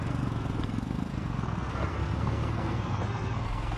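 Royal Enfield Himalayan's single-cylinder engine running steadily as the motorcycle rides along the road.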